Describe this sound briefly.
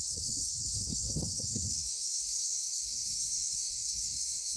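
Cicadas singing together in a steady, high-pitched, unbroken buzz.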